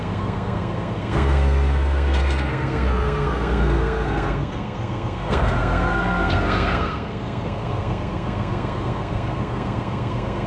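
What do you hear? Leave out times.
Vehicle engine running steadily.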